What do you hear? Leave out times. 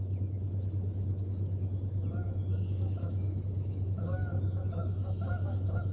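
Birds calling.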